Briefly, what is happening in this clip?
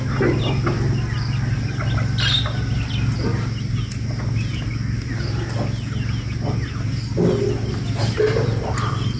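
Domestic chickens clucking now and then over a steady low hum, with a few short sharp clicks.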